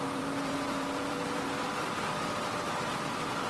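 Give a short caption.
Millet milling plant machinery running.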